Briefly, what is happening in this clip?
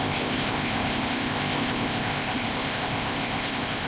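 Large log band saw mill running steadily at idle, its drive engine and band turning with an even, unbroken noise while no log is being cut.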